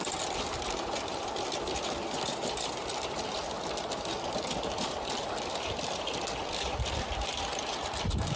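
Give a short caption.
G-scale model freight trucks rolling past on garden railway track.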